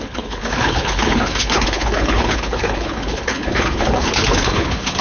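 A crowd of racing homer pigeons cooing and shuffling in a loft box, with bursts of wing flapping, busiest near the end.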